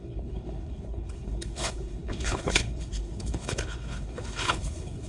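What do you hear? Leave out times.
Paper pages of a grimoire being handled and turned: a soft rustling with scattered crackles, a few of them sharper.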